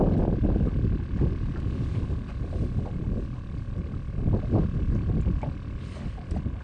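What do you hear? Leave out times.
Wind buffeting the microphone: a heavy low rumble that swells and fades in gusts.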